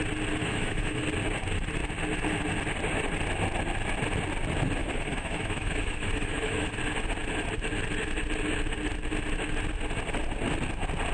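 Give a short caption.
Running noise of a passenger train coach at speed, heard from inside the carriage: a loud, steady rumble and hiss of wheels on rail.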